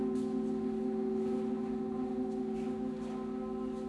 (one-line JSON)
{"title": "Mitte, Kassel, Deutschland - Kassel, old station, north wing, d13, media installation", "date": "2012-09-12 15:30:00", "description": "At the documenta 13 exhibition in one of the buildings at the norther wings of the old station. The sound of a media installation by Haris Epamininoda and Daniel Gustav Cramer. Also to be heard the steps of visitors and silent talking.\nsoundmap d - social ambiences, art places and topographic field recordings", "latitude": "51.32", "longitude": "9.49", "altitude": "182", "timezone": "Europe/Berlin"}